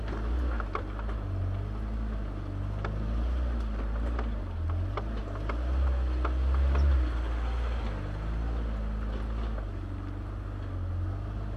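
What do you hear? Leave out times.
Off-road vehicle driving slowly over a rough, rutted dirt trail: a steady low engine rumble with knocks and rattles as the body jolts over ruts and rocks.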